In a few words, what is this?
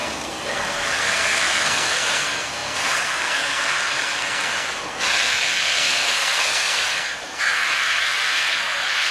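steam locomotive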